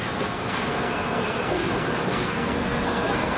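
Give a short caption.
A train's cars rolling steadily past at close range, wheels clacking over the rail joints.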